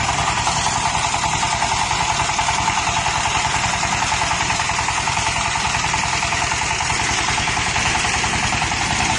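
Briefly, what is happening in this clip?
Single-cylinder diesel engine of a walk-behind power tiller running steadily under load, driving a front-mounted reaper through standing rice.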